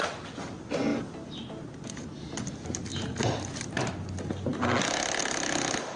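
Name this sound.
cordless ratchet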